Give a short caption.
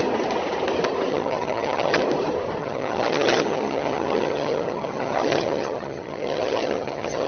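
Freight train cars rolling past close by: a steady rumble of steel wheels on the rails, with clicks and clacks at the rail joints and a few sharper clanks.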